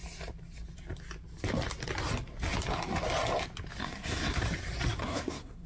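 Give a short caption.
Crinkling and rustling of a plastic zip-top bag and the paper inserts inside it as they are handled and pulled out, in irregular bursts with a few sharp clicks.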